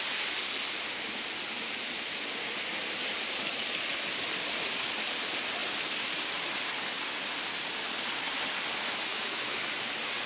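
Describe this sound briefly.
A waterfall and its stream rushing steadily: an even wash of water noise without a break.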